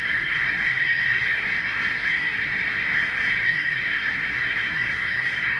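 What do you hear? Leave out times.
Model diesel locomotives running along the layout, giving a steady whine with a low hum beneath and no change in pace.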